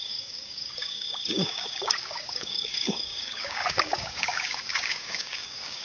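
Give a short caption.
Night insects calling.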